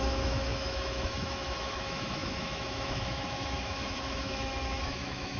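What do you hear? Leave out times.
Liebherr A 912 Compact wheeled excavator's diesel engine running steadily while its hydraulics work the boom and stick. Whining tones rise and fall in pitch as the arm moves.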